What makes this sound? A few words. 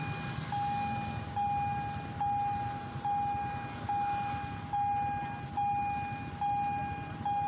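level crossing bell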